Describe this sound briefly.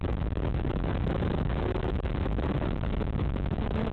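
Sport motorcycle engine heard from its own saddle under a steady rush of wind noise. The engine's pitch climbs and falls a few times as the throttle opens and closes through the bends.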